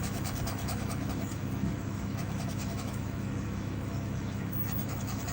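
Scratching the coating off a lottery scratch card: quick, faint rasping strokes, repeated in clusters.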